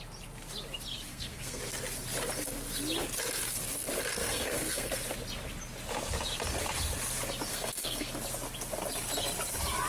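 Plastic toy trucks being handled on grass by children: irregular clicks, taps and rustling, with a few low thumps in the second half.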